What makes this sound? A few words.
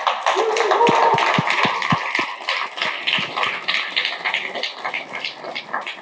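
applause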